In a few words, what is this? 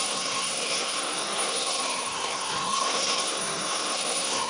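vacuum cleaner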